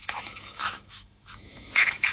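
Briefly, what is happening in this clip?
Handling noise from a clear plastic cartridge case as a CC-40 ROM cartridge is pushed into it and the hinged lid is shut.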